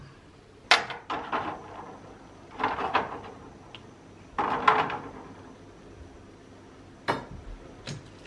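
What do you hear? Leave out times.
Knocks and short clatters of someone handling things in an open refrigerator, taking eggs from the door's egg tray and moving containers on its shelves.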